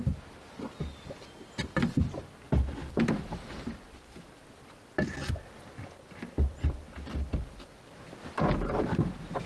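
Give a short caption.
Split firewood being handled and stacked: irregular wooden knocks and clunks as pieces are picked up and set on the woodpile.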